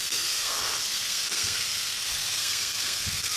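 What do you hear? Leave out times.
Sliced ridge gourd (sarputiya) sizzling in hot mustard oil in an aluminium kadhai on high flame. It is stirred with a metal ladle that scrapes and clicks against the pan a few times, a steady hiss throughout.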